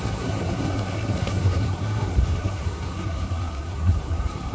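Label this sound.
model train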